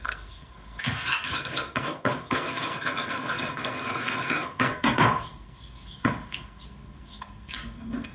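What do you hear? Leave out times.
Metal chopsticks beating eggs and milk in a wooden bowl.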